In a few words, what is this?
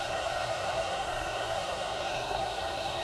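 heat gun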